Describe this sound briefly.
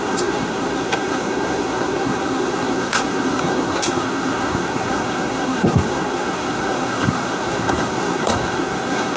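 Scattered sharp plastic clicks and knocks as the housing parts of a Panasonic NI-U550 steam iron are handled and fitted together.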